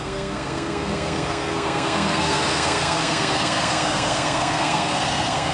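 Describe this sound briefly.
Claas Jaguar forage harvester at work chopping grass, its engine and chopping and blowing gear running with a steady whine, with an articulated truck's engine running alongside.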